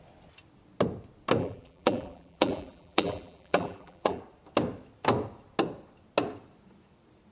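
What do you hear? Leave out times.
Hammer driving nails into a wooden trim board.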